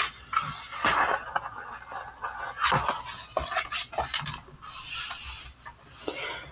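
Paper pages of a picture book being turned and smoothed flat by hand: soft rustles and a few light taps, the loudest about two and a half seconds in, then a brief soft brushing.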